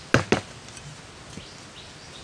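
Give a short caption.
A machete blade chopping and shaving a bamboo stick against a log, making sharp, irregular knocks one or two at a time with pauses between.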